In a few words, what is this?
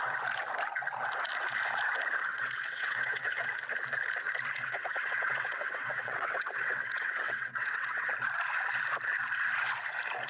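water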